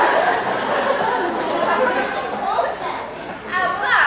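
Audience laughter dying away into murmured chatter, with a voice starting to speak near the end.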